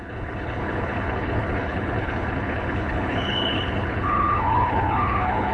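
A MÁV V43-class ("Szili") electric locomotive hauling an InterCity train at the station, giving a loud, steady running and rolling noise with a low hum that builds up over the first second. Several brief high-pitched squeals sound about three to five and a half seconds in, typical of the brakes on a train drawing in.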